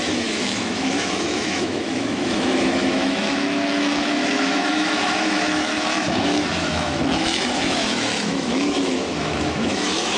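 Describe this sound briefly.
Speed Energy Formula Off-Road racing trucks running on the circuit, their engines revving up and down again and again as trucks pass one after another.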